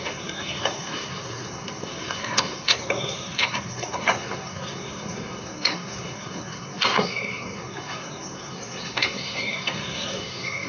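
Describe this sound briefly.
Metal clicks and clinks of Jeep Wrangler TJ rear drum brake shoes, springs and hardware being handled and fitted onto the backing plate, irregular.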